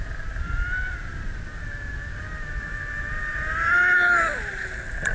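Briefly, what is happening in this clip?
Motor whine of radio-controlled speedboats heard from on board one of them.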